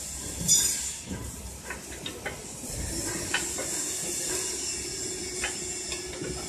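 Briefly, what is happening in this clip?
Metal clanks and knocks as steel machine parts are handled and fitted, four loud ones spread unevenly with lighter ticks between, over a steady workshop hiss.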